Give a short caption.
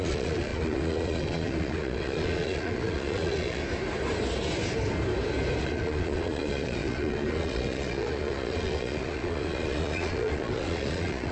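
Loaded coal cars of a freight train rolling past at about 45 mph: a steady rumble of steel wheels on the rails with repeated clicking.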